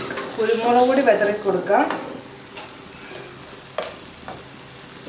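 Wooden spatula stirring and scraping thick onion-tomato masala in a clay pot as it fries and sizzles. There are loud scraping strokes in the first couple of seconds, then a quieter sizzle with a single knock about four seconds in.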